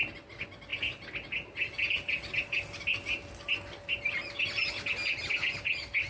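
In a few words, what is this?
nestling bird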